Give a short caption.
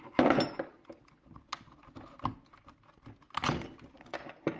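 Irregular clusters of knocks, clicks and scrapes from a vacuum cleaner motor being taken apart by hand: a screwdriver working at the carbon-brush holder and the metal motor housing being gripped and turned, with short pauses between the clusters.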